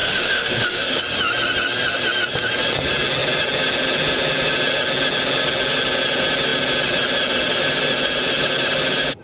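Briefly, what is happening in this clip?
Electric motor and gear drivetrain of an RC scale Land Rover Defender 90 crawler whining steadily with a slightly wavering pitch, heard from inside the model's body.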